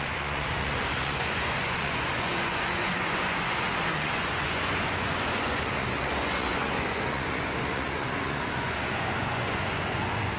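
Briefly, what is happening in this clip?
Embraer 145 regional jet's twin turbofans on landing approach: a steady rushing jet noise.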